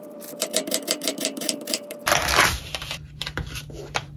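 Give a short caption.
Kitchen knife chopping vegetables on a wooden cutting board.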